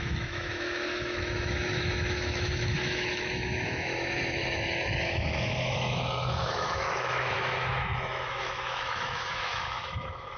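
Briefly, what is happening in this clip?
A car passing on the snowy road.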